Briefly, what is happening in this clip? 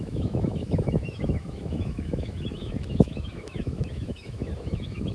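Wind buffeting the microphone.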